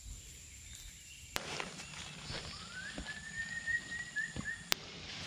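Footsteps and rustling on a forest mountain trail under a steady high insect tone, which stops near the end. About three seconds in, a single whistle-like call rises and is held for under two seconds; two sharp clicks come about one and a half seconds in and near the end.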